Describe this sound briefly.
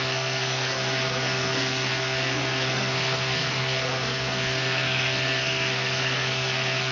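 Vacuum cleaner running steadily with a strong, even hum while its nozzle is drawn through a long-haired cat's fur, the hiss shifting a little as it is moved.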